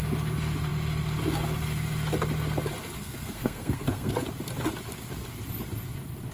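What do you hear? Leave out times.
Diesel engine of a small Komatsu D20P crawler bulldozer working steadily.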